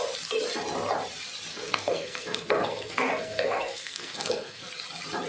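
A spatula stirring and scraping chopped onions frying in oil in a nonstick wok, a series of irregular scraping strokes over a light sizzle. The onions are being browned to golden and kept moving so they don't burn.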